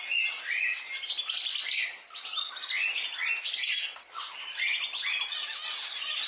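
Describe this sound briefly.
Budgerigar (Melopsittacus undulatus) chatter.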